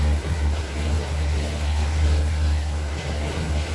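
Motorboat engine running steadily: a loud, even, low drone.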